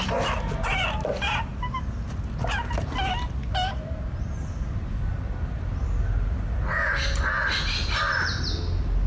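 Crows cawing in three short clusters of harsh calls, with a single sharp knock about a second in.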